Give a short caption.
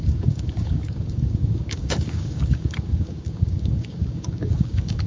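Water lapping and slapping against the hull of a small outrigger boat as it moves over light chop, with a low, uneven rumble and scattered small splashes.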